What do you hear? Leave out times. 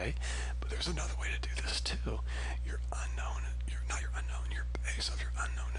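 Short scratchy strokes of a stylus writing and erasing on a pen tablet, over a steady low electrical hum.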